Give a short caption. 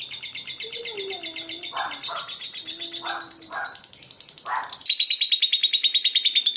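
A lovebird giving its long 'ngekek' chatter: a very fast, unbroken, high-pitched trill.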